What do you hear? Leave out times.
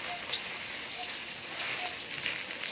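Plastic wrapping and bubble wrap crinkling and crackling faintly as a package is handled and cut open, with scattered small clicks.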